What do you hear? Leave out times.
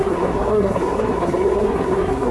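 A steady mechanical hum that does not change.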